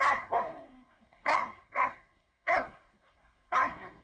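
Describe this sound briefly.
Sarplaninac and shar-pei dogs barking during rough play-fighting: short, sharp barks that come in quick runs of two to five.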